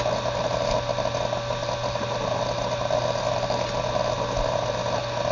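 A steady machine-like hum with a buzz, unchanging throughout.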